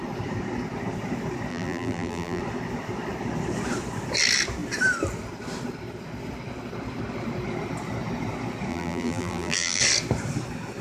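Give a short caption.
Cavalier King Charles Spaniel puppy at play on a couch.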